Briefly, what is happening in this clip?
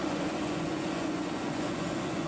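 Tracked skid steer loader's engine running steadily, its pitch dipping a little and rising again several times as engine speed shifts.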